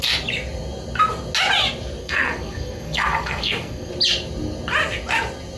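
Talking budgerigar chattering and mimicking human words in a string of short, high-pitched, rapid phrases, each sliding down in pitch.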